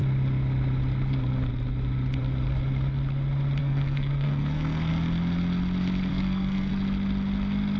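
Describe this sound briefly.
Suzuki TL1000's V-twin engine heard onboard at speed around a race circuit, with wind rush over the microphone.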